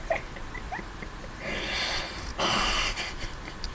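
A young man's stifled laughter: a few short high squeaky giggles, then two breathy bursts of laughing held back behind a hand.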